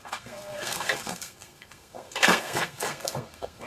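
Handling noise of small craft items on a tabletop: a short rustle or clatter about two and a half seconds in, with quieter knocks of things being set down and picked up.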